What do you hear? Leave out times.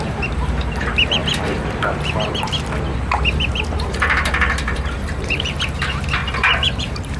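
A group of ducklings peeping, many short high-pitched calls in quick succession.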